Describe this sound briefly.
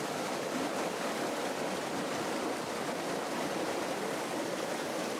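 River water rushing steadily over and between rocks, an even, unbroken rush.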